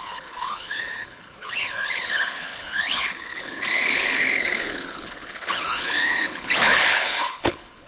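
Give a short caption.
Radio-controlled car's electric motor whining, rising and falling in pitch again and again as the throttle is worked, over a steady rush of tyre noise, with sharp knocks as it runs over the bumps of an asphalt pump track.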